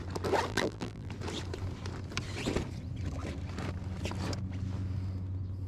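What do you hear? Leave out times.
Kayak motor drive humming steadily at a low pitch.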